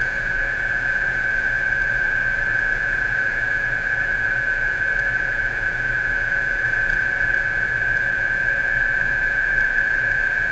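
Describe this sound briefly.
Offshore crane machinery running steadily: a loud, unchanging high-pitched whine over a low hum.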